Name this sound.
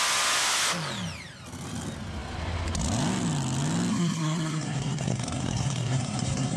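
tractor engine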